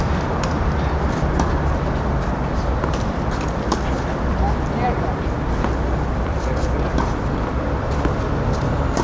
Jubilated men playing tennis in a working day morning